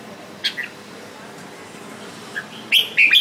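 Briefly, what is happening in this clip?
Red-whiskered bulbul singing.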